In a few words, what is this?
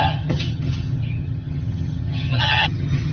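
animal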